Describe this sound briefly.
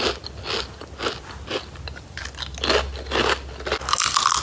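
Potato chips being bitten and chewed: a crisp crunch as the first chip is bitten, softer repeated chewing crunches.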